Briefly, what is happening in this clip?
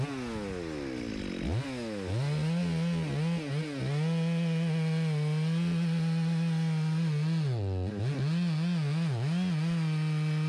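Stihl MS 382 chainsaw cutting through a rain tree log.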